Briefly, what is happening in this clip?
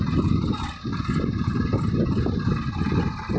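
Diesel engines of a Sonalika DI 42 tractor and a JCB backhoe loader working under load as the backhoe pushes the mud-stuck tractor, the engine noise rising and falling.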